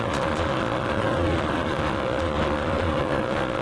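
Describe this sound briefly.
Steady machine hum of shop equipment with a constant tone, with a few light clicks of metal parts being handled.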